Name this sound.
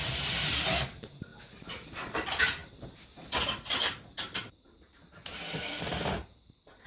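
drill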